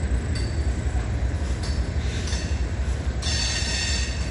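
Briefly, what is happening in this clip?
Freight train of tank cars rolling past with a steady low rumble.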